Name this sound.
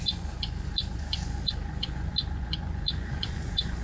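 car indicator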